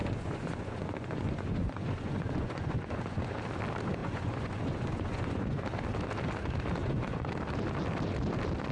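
Strong wind buffeting a camcorder microphone on the water: a steady, heavy rushing noise, strongest in the low end.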